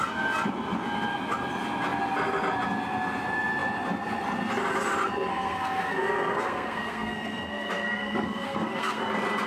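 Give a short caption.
E231-series electric train heard from inside the car, running on rails with its inverter motor whine sliding in pitch over the rumble of the wheels.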